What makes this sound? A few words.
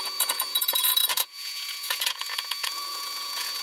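MIG welder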